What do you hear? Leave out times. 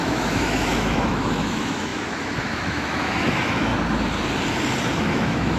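Class 66 diesel-electric freight locomotive, with its two-stroke V12 engine, approaching under power.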